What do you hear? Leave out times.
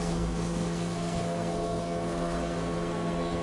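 Small 8 hp outboard motor pushing an inflatable boat, running at a steady speed with an even, unchanging pitch, over the rush of water from the wake.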